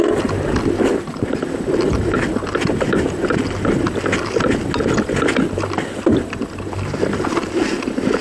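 Footsteps on dry grass and dirt, with the rustle and knocking of clothing and gear, picked up close by a camera worn on the moving player; irregular knocks and scuffs throughout, a few sharper knocks standing out.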